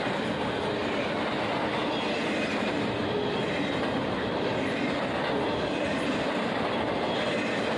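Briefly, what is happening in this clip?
A Union Pacific intermodal freight train's double-stack container well cars passing close by at speed: a steady, unbroken rolling noise of wheels on rail.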